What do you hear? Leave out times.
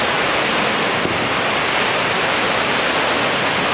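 Steady, unbroken rush of water from Niagara's Horseshoe Falls pouring into the gorge.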